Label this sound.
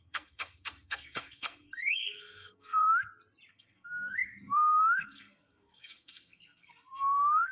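parakeet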